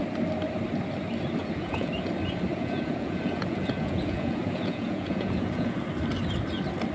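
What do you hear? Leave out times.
Young chicks peeping: short, high, thin chirps scattered throughout, over a steady low rumble.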